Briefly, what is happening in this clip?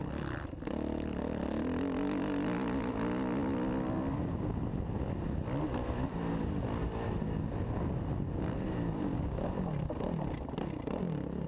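Kawasaki KX450F motocross bike's single-cylinder four-stroke engine running hard under throttle, its pitch rising and falling over and over as the rider accelerates, shifts and backs off.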